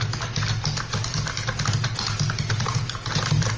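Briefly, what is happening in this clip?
Computer keyboard being typed on fast and continuously, at about 90 words per minute: a dense, even stream of key clicks over a low steady hum.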